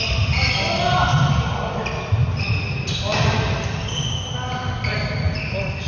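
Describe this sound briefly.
Badminton being played in a sports hall: repeated sharp racket strikes on the shuttlecock and footwork thudding on the wooden court floor, with players' voices in the background.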